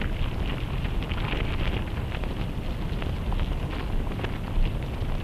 Landgoed Denk en Werk, Spankeren, Netherlands - Anthill in Bockhorsterbos
Anthill recorded with two hydrophones.